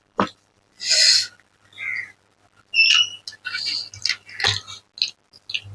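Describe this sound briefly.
Wet mouth clicks and chewing while eating rice and fish curry.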